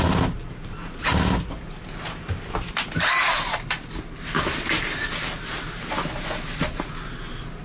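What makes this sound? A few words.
drill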